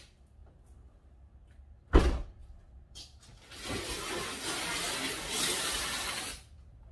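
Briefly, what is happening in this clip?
An SUV's rear tailgate shut with a single loud thump.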